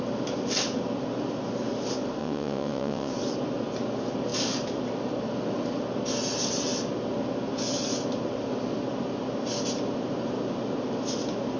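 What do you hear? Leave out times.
Steel parts and hand tools clinking and knocking now and then as the drill column's fittings are handled, over a steady low hum.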